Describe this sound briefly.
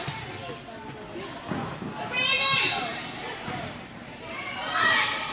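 Indistinct children's and spectators' voices and shouts echoing in an indoor soccer arena, with occasional thuds of the soccer ball being kicked.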